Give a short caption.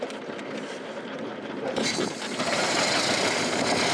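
Freshly overhauled Ford Model T four-cylinder engine.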